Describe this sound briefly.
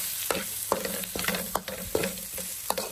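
Metal spatula scraping and stirring chili-and-lemongrass spice paste around a steel wok as it sizzles in the oil.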